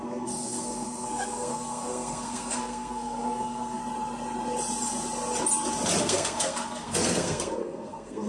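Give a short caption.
ZiU-682G trolleybus heard from inside while moving.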